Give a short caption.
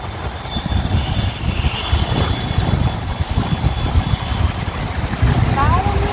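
Motorcycle ride heard from the bike: gusty wind rumble on the microphone over the motorcycle's engine and road noise.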